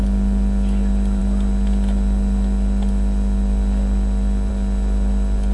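Steady electrical hum with a low buzz and a stack of faint steady tones, the background hum of the recording setup, with no other sound standing out.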